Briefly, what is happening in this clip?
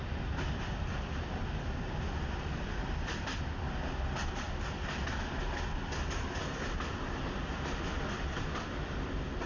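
EN57 electric multiple unit running, heard from inside the car: a steady low rumble of the wheels on the track.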